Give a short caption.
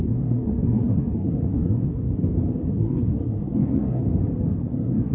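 Jet airliner cabin noise from a window seat during descent: a steady low rumble of the engines and airflow.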